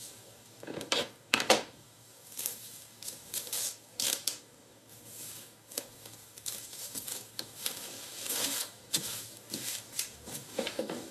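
Clear plastic stretch film rustling and crackling in irregular spurts as it is pulled off its roll and stretched by hand, with a few louder rustles.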